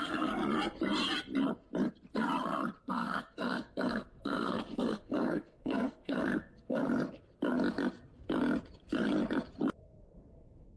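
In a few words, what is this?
babirusa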